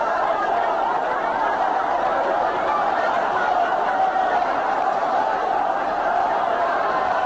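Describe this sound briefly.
Large crowd of many voices in a steady, unbroken din, no single voice standing out.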